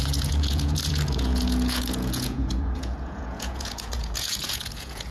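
Foil wrapper of a hockey trading-card pack being torn open and crinkled by hand: a run of short, sharp crackles, loudest about two seconds in, over a low steady hum that fades partway through.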